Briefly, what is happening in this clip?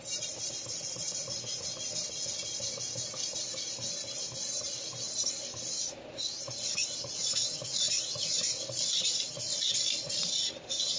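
Chef knife blade stroked back and forth across a wet sharpening whetstone, a steady gritty rasping broken by a few short pauses.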